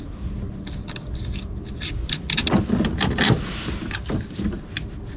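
Scattered light clicks and knocks of a battery cable clamp and its wires being handled and fitted onto a boat battery's terminal post, busiest in the middle.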